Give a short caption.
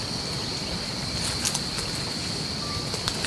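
Steady, high-pitched trill of insects in the bush, unbroken throughout, with a few faint scattered clicks.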